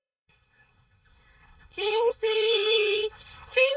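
A person's high voice calling a dog in a long, drawn-out two-syllable call: a rising first syllable, then a steady held note. A second call starts near the end.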